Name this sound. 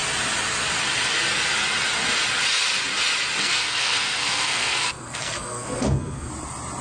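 air hiss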